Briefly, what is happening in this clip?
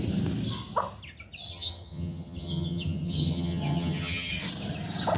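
Free-ranging hens and young chickens foraging on dry ground, with scattered short chirps and clucks among small ticking and scratching sounds.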